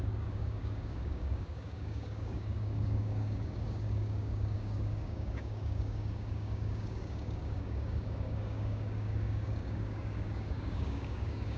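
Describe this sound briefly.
Road traffic running by steadily: a low engine and tyre rumble.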